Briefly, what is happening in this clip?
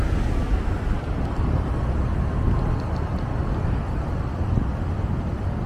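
City traffic noise: a steady low rumble of passing cars with no single event standing out.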